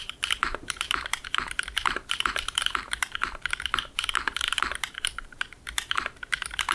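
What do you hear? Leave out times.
Mechanical keyboard typing on factory-lubed TTC Neptune switches, low in volume.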